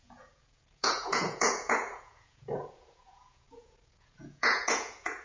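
Sharp clicking taps in two quick runs: four about a second in, then another three or four shortly before the end, with a softer single click between them.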